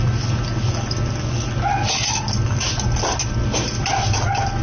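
Metal tongs and live crabs' shells clicking, knocking and scraping against a metal cooking pot in a run of irregular clicks starting about two seconds in, over a low steady hum.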